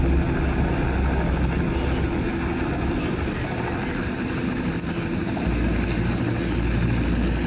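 Helicopter's rotor and engine running loud and steady as it comes down and sets down on the landing pad.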